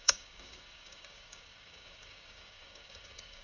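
Computer keyboard clicks: one sharp keystroke about a third of a second in, then a few faint, scattered key taps.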